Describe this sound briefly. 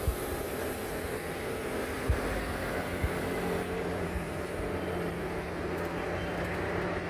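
Steady drone of road traffic, with a few short knocks.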